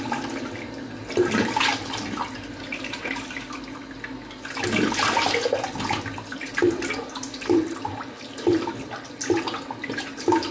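Bathroom tap running into a sink while water is splashed onto the face by the handful to rinse off shaving cream after a shave. In the second half the splashes come about once a second.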